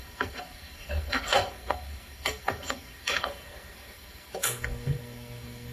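Torque wrench clicking as bolts are tightened to a set torque: scattered sharp clicks at uneven spacing, the loudest about one and a half seconds in. A faint low steady hum comes in about four and a half seconds in.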